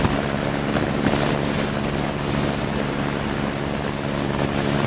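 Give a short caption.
Helicopter in flight: a steady rushing noise throughout.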